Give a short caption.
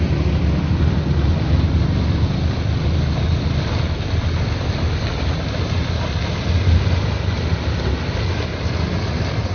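Water from a burst water main gushing and running across a road, a steady rushing hiss, with a low hum underneath.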